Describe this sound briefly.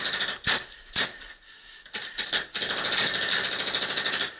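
Paintball markers firing in rapid strings of sharp pops.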